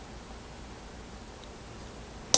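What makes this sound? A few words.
bottle handling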